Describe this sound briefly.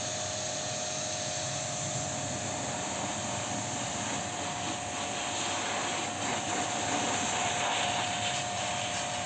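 Portable electric pressure washer running with a steady motor whine, its water jet hissing as it sprays an air-conditioner condenser coil.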